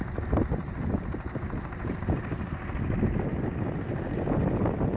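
Small boat engines running, with wind buffeting the microphone.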